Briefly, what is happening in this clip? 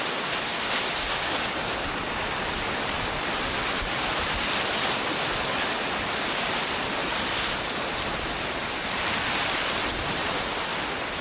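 Loud, steady rush of whitewater rapids churning right around a whitewater kayak as it runs a continuous, rocky river rapid.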